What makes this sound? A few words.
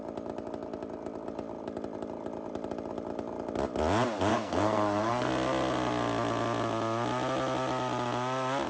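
chainsaw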